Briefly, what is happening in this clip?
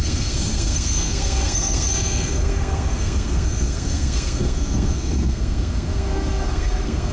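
Running noise of the Vande Bharat Express heard from inside a coach: a steady low rumble of wheels on rail.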